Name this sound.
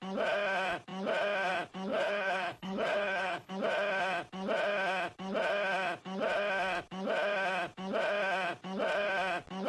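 sheep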